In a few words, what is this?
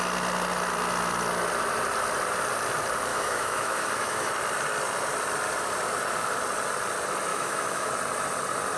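milling machine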